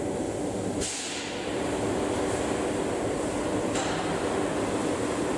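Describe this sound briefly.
Steady machine hum and hiss of a running Bystronic CO2 laser cutting machine.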